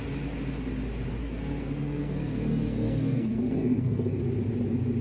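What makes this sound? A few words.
vehicle engine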